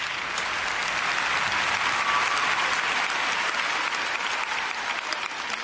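Audience applauding, building to its fullest about two seconds in and easing slightly toward the end.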